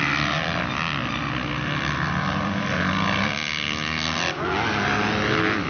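Several motocross dirt bike engines revving hard, their pitch climbing and dropping again and again. The sound changes abruptly about four and a half seconds in.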